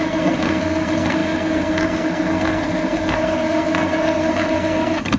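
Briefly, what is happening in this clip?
Epson L3150 inkjet printer's internal motor running steadily during a print-head cleaning cycle.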